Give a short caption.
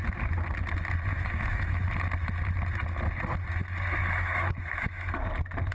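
Mountain bike ridden fast over a rough grassy trail, picked up by a camera clamped to the seat post: a steady low rumble of wind and frame vibration with constant rattling and knocks from the bumps.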